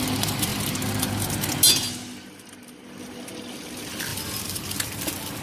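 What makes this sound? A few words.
egg cracking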